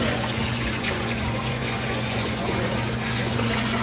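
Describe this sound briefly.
Steady background wash of a large indoor space with a low, even hum and faint distant voices.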